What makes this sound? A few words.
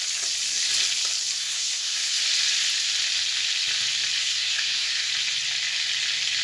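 frying oil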